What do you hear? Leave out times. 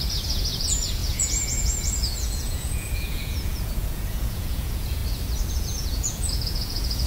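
Small woodland songbirds singing faintly, short rapid high-pitched trills repeated again and again, over a low steady background rumble.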